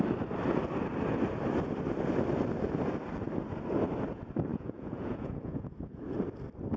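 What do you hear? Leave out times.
A car driving through town: steady engine and road noise, swelling and easing as it moves off and picks up speed, with wind buffeting the microphone.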